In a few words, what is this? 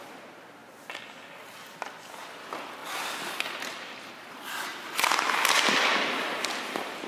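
ice skates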